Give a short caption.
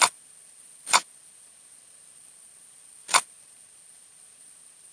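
Computer mouse clicking, about twenty sharp single clicks at irregular intervals.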